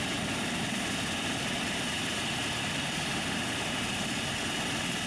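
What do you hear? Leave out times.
Eurocopter EC135 helicopter on the ground with its twin turbine engines running and main rotor turning, a loud, steady whine and rush.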